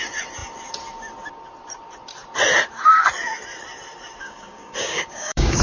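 Seals calling with short, hoarse, breathy bursts, several of them a second or two apart. Near the end a louder, steady noise cuts in abruptly.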